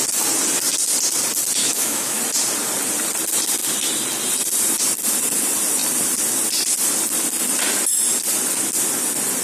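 Hot oil sizzling in an aluminium kadai as mustard seeds and panch phoron spices fry, with scattered crackles and pops. A single sharp click, louder than the rest, about eight seconds in.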